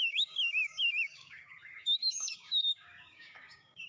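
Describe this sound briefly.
Oriental magpie-robin (kacer) singing loudly and continuously: quick, varied phrases of whistled glides and short sharp notes, separated by brief pauses.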